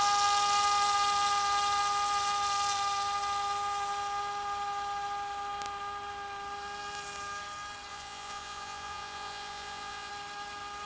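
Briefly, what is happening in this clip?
Radio-controlled model airboat's motor and propeller whining at a steady pitch.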